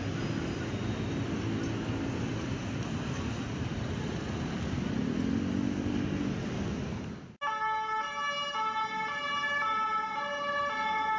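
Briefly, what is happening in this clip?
Street traffic noise.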